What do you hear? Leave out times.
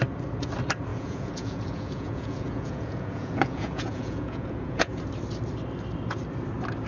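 Plastic push-pin clips on a car's radiator support cover being pried and worked loose with a small tool.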